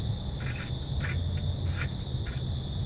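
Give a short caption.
Outdoor chorus of insects and frogs: a steady high-pitched insect trill.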